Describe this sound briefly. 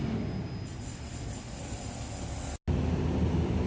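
Rear-loading garbage truck running, its diesel engine and hydraulic compactor working.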